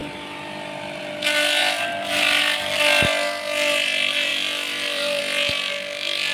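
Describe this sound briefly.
Homemade feed chopper machine running steadily while water hyacinth leaves are fed into its blades.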